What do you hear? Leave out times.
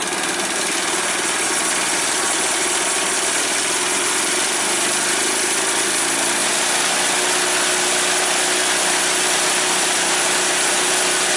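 Small petrol engine of a portable band sawmill running steadily while its band blade cuts lengthwise through a squared log into 2-inch boards.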